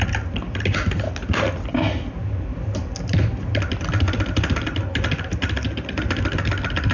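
Typing on a computer keyboard: a run of quick key clicks, with two louder keystrokes and a short lull between them.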